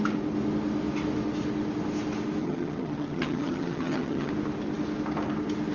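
A steady hum with two held low tones, with faint rustles and ticks of book pages being leafed through scattered across it.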